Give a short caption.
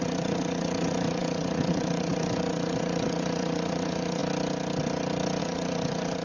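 The small engine of a paragliding tow rig running steadily.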